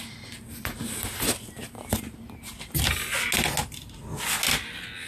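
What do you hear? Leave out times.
A series of knocks, clicks and rustling handling sounds inside a small wooden camper interior.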